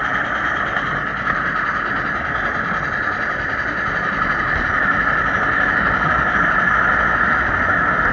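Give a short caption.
Backyard ride-on miniature train running along its track.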